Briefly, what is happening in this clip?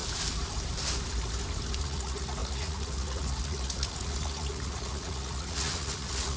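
Steady low rumble of wind buffeting the microphone, with scattered short rustles and crackles from twigs, leaf litter and a plastic bag being handled.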